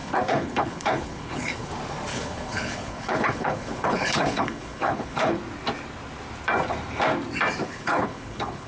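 Irregular clicks and knocks of hands and metal tools working on the car's underside around the steering gear mount, coming in clusters.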